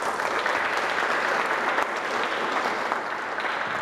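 Audience applauding: many hands clapping in a dense, even patter that starts suddenly and keeps up throughout.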